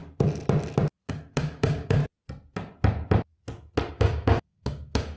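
Steel hammer tapping wooden dowels into the holes of chipboard panels: a quick series of sharp knocks, about four a second, in short runs with brief pauses. The sound of the knocks shows when each dowel sits fully in its hole.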